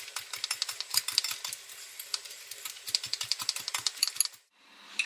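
A hand mixer's wire whisk beating dry crushed Oreo crumbs in a glass bowl: rapid, irregular clicking and ticking as the wires strike the glass and the crumbs. It stops abruptly a little under four and a half seconds in, leaving faint room tone and a single click.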